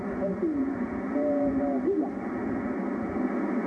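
HF transceiver loudspeaker playing single-sideband receiver audio: a steady, muffled band-noise hiss, with a weak, garbled voice from a distant station in the static during the first two seconds.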